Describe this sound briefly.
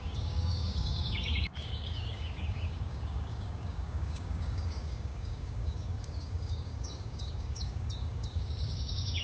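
Woodland birdsong.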